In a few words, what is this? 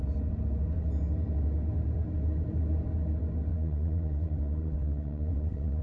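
bus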